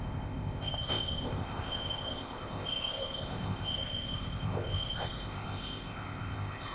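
Five high-pitched beeps of one steady tone, about one a second, over the low steady hum of a CRRC Zhuzhou-built Shenzhen Metro Line 11 electric train, the pattern of a metro door-closing warning.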